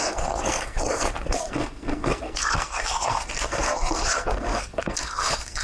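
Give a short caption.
Crunching and chewing of a hard, frosty blue piece of food, bitten into again and again, close to a clip-on microphone.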